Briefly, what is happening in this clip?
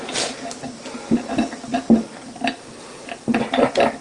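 Small metal clicks, taps and a couple of short scrapes as a short metal bushing is handled and slid into the bore of a cast grinding-arbor housing.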